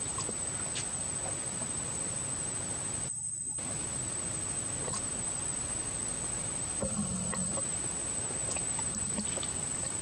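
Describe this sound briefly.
A steady, high-pitched insect buzz, from cicadas or crickets, with scattered faint ticks and rustles on leaf litter.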